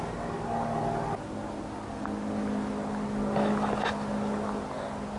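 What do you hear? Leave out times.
A distant engine droning steadily.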